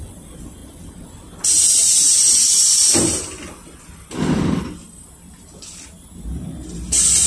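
Two sharp hisses of compressed air from the PAZ-32054 bus's pneumatic system, each about a second and a half long, with a shorter thump between them. A low engine rumble rises under the second hiss.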